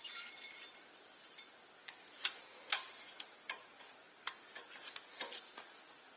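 New metal brake pad clips clicking and snapping into the caliper mounting bracket, with light metallic ticks and a short rattle as they are handled. The two sharpest clicks come about two and a half seconds in.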